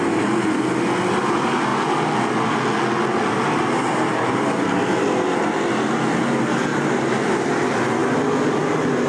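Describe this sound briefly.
Several limited late model dirt-track race cars' V8 engines running hard around a clay oval: a loud, continuous engine drone whose pitch rises and falls as the cars pass and go into the turns.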